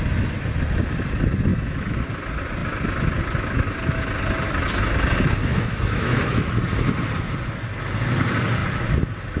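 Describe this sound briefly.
Cummins ISX 14.9-litre straight-six diesel of a semi truck running.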